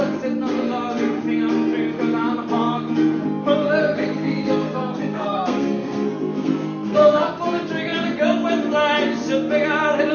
berlin, hobrechtstraße: mama bar - the city, the country & me: unknown folkie at mama bar
unknown folkie giving a concert at mama
the city, the country & me: may 6, 2008